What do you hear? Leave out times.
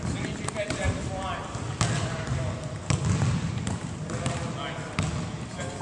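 Basketballs bouncing on a hardwood gym floor, a run of irregular sharp thuds.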